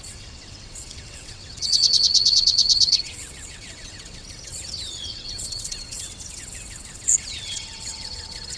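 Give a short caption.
Slate-colored dark-eyed junco singing.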